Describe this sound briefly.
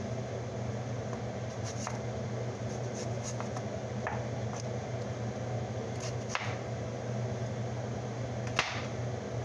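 A kitchen knife chopping tomatoes on a plastic cutting board.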